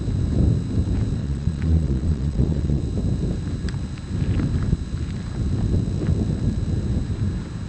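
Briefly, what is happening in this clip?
Wind buffeting a camcorder microphone, a low rumble that swells and drops in gusts throughout.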